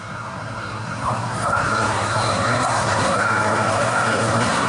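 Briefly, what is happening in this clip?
Indian Railways express approaching behind a WDP4 diesel locomotive, its engine a steady drone.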